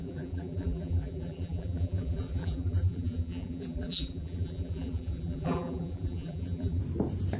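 Coloured pencil scratching across paper in short repeated shading strokes, over a faint low hum. A sharp click about four seconds in.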